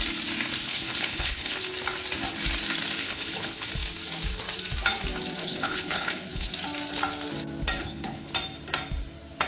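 Green chillies sizzling in hot oil in a stainless steel kadai. The sizzle starts loud the moment they go in and slowly dies down. In the last few seconds a steel spoon clicks and scrapes against the pan as they are stirred.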